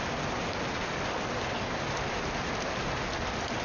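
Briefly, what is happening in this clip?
Steady rain falling, with low rolling thunder rumbling under it.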